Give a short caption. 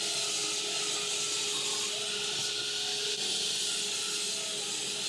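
Table saw running and cutting through a sheet of BC sanded plywood.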